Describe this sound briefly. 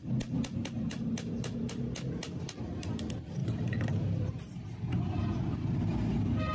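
Metal parts and tools clinking and tapping during lathe repair work, over a steady low hum.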